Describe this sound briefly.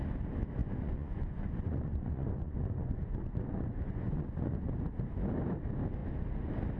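Wind buffeting the microphone of a camera moving fast down a road: a loud, steady low rush.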